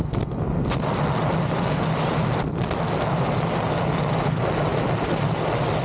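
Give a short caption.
Steady wind rush buffeting the microphone, with a low road rumble underneath, while moving at speed.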